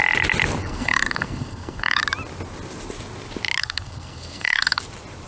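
Rock ptarmigan giving its rattling, croaking call: one long, loud call at the start, then four shorter croaks about a second apart.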